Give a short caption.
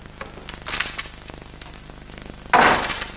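Hinged metal pole frame being swung and folded into a square by hand: scattered light knocks and clicks.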